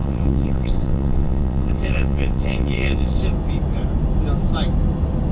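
Steady low drone of a moving truck's engine and road noise in the cab, with a voice from a radio news story speaking over it in short stretches about one and a half seconds in and near the end.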